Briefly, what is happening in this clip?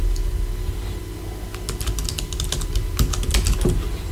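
Typing on a computer keyboard.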